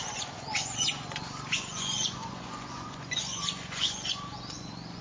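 Baby macaque giving a string of short, high-pitched squeaks, in two bunches with a pause of about a second between them, over a steady low hum.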